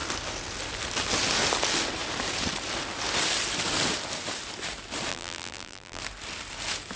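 Dry leaf litter crunching and rustling under a person crawling on hands and knees, loudest in two swells about a second and a half and three and a half seconds in, then softer.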